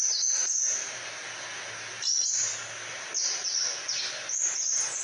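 Male crimson sunbird singing: four short bursts of high, thin twittering phrases with brief pauses between them, over a steady background hiss.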